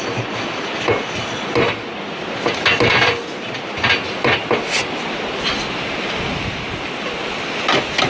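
Irregular sharp knocks and taps of hands and tools working on sheet-metal roofing around a rubber stove-pipe roof boot, about a dozen in all, loudest in a short cluster about two and a half seconds in, over a steady background hiss.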